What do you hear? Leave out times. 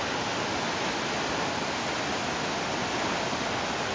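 Waterfall plunging into a pool: a loud, steady rush of falling water.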